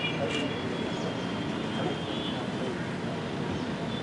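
Outdoor background: a low murmur of voices over a steady hum of traffic, with a few thin high chirps near the start and again around the middle.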